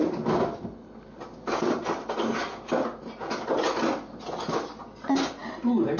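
A string of separate sharp clinks and knocks of metal utensils against a pie tin and plates as a pie is cut and served.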